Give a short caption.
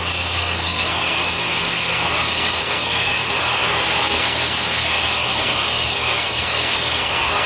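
Handheld rotary tool with a small abrasive cut-off disc cutting into cement plaster along a crack, a continuous high grinding hiss, its motor note shifting now and then as the disc bears into the cut.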